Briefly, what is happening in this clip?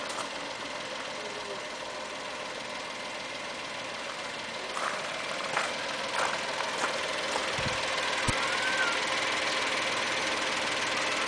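Honda Acty mini truck's small three-cylinder engine idling steadily.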